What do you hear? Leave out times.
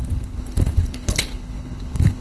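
A knife cutting and carving very dry, hard soap: many crisp, irregular crunches and cracks.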